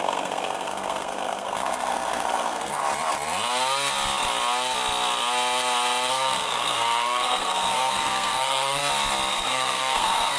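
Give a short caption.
Two-stroke gasoline chainsaw ripping lengthwise through a thick mahogany plank. The engine runs under steady load.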